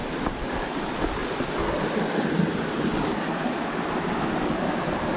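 Waterfall: a steady, even rush of water falling onto rocks and into the stream below.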